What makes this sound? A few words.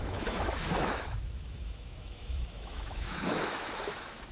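ocean waves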